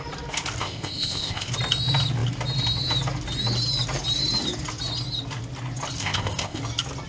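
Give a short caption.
Caged French Mondain pigeons cooing low, with wing flaps and knocks, while runs of quick, high chirping notes come and go several times.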